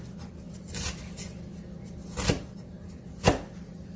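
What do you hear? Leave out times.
Cleaver chopping onion and green bell pepper on a wooden cutting board.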